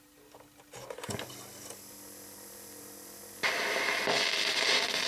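Old 78-era-style 45 rpm shellac-sound vinyl single on a turntable: a few clicks and thumps about a second in as the stylus is set down, then the lead-in groove plays with surface crackle and hiss that jumps to a loud level about four seconds in.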